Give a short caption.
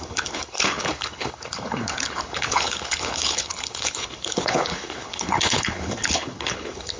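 Several people chewing and crunching on fried market foods such as old-style fried chicken and fried squid, in a quick irregular run of crackles, with now and then a clink of chopsticks and forks on plates.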